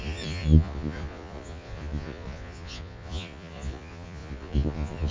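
Gulls calling in short cries: a quick run of several calls about half a second in, then single cries a few times later. Under them is a low, uneven rumble.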